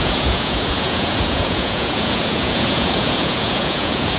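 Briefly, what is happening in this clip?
The River Ribble in spate, rushing over rocky rapids as a steady, dense roar of water.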